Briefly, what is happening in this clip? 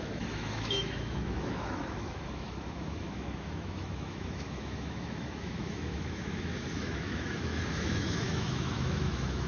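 Steady rumble of city road traffic.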